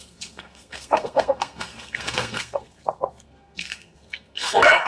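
Bangkok fighting rooster giving a few short, soft clucks and clicks, then breaking into a loud crow near the end.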